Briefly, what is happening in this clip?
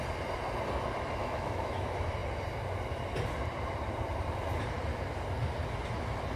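Container freight train wagons rolling steadily past over a rail bridge: a continuous rumble and rattle of steel wheels on the rails.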